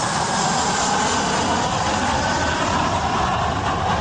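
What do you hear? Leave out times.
Airplane engine noise: a steady, loud rushing with a slow whooshing sweep that dips in pitch and climbs back, like a plane passing overhead.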